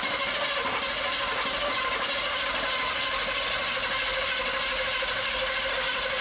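Starter motor cranking the freshly swapped engine for about six and a half seconds. The engine turns over steadily without firing; its distributor cap turns out to be on 180 degrees out.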